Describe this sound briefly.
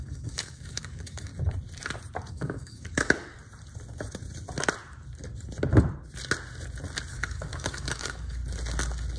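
Hard blocks of Z-Athletic gym chalk being squeezed and crushed by hand into powder: dense, irregular crunchy crackling and crumbling.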